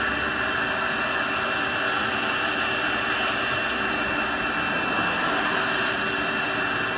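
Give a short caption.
Vacuum cleaner running steadily, its hose nozzle sucking loosened grease rolls and ceiling flakes off the top of a cabinet.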